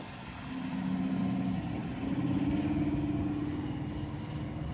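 1969 Chevrolet Chevelle's engine accelerating as the car pulls away: a low, steady exhaust note that rises a little in pitch and grows loudest about two and a half seconds in, then fades as the car drives off.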